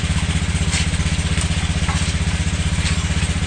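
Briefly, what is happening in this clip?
A small motorcycle engine starts up and idles with a steady, fast low pulse.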